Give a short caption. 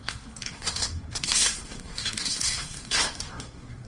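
Trading-card pack wrappers crinkling and cards being handled, in several short rustles with quieter handling between.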